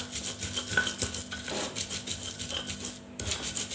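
Stone pestle grinding against a stone mortar (ulekan and cobek), crushing chilies, salt and shrimp paste in quick repeated strokes, with a brief pause a little over three seconds in.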